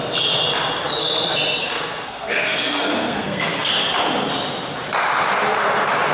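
Voices talking in a large echoing sports hall between table tennis games, with a few light taps and pings of a celluloid ball. A louder rustling noise starts suddenly about five seconds in.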